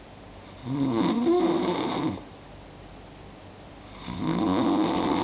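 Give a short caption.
Snoring of a sleeper in deep, even breathing.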